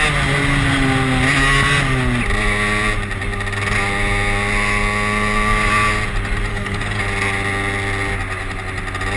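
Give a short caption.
Derbi Senda moped's engine pulling under acceleration while ridden.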